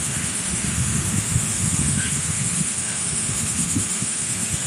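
A steady, high-pitched chorus of insects trilling in rapid pulses, over a faint, uneven low rumble.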